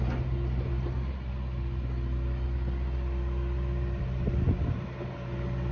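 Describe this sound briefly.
Hitachi ZX48U-5A mini excavator's diesel engine running steadily while the machine slews and works its boom and arm.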